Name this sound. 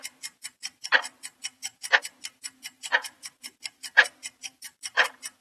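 timer ticking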